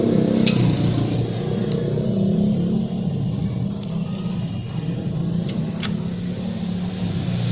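An engine running steadily with a low rumble, with two short clicks, one about half a second in and another about five and a half seconds in.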